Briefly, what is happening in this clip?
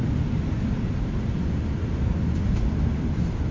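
Cabin noise inside a Chevrolet 4500 ARBOC Spirit of Freedom cutaway bus on the move: a steady low rumble of engine and road.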